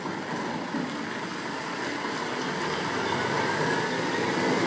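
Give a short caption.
Scania S-series truck engine pulling away with an articulated trailer, growing louder.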